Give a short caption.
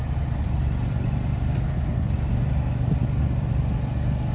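Engine running steadily at low speed under a moving trailer load.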